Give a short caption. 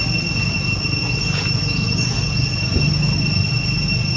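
Insects in the trees giving a steady high-pitched drone, over a steady low rumble.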